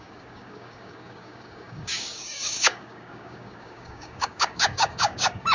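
Green parakeet giving one short harsh screech a little over one and a half seconds in, then, from the last two seconds on, a fast run of short squeaky chirps, about five a second, getting louder.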